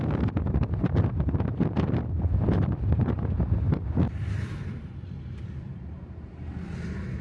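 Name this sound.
road traffic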